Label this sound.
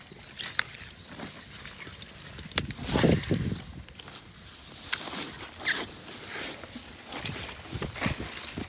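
footsteps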